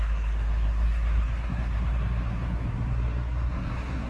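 Motor traffic passing close by on the road: a steady, loud low engine rumble with road noise, easing slightly near the end.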